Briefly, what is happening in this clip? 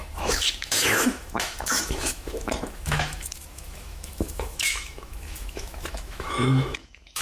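Close-miked eating sounds: a dense run of sharp clicks and crunches from biting and chewing frozen ice cream treats and a crisp waffle cone.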